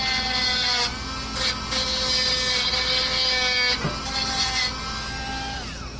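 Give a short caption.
Handheld rotary tool running at high speed, its bit grinding the arc-burnt high-voltage output terminals of a fence charger's circuit board to clean them and widen the gap. The steady whine is broken briefly a few times as the bit bears on the metal.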